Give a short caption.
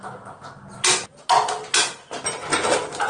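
Wrenches and spanners clinking and knocking against bolts and the steel frame of the trike, an irregular string of sharp metallic taps, some briefly ringing.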